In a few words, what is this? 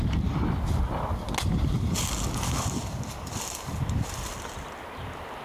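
wind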